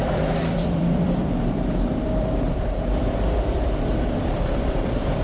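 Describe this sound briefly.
A stage 1 remapped, straight-piped BMW 530d's 3.0-litre turbodiesel straight-six under hard acceleration from a standstill in sport mode, heard from inside the cabin. The engine note rises as it pulls and drops back at the automatic gear changes, over a heavy low rumble.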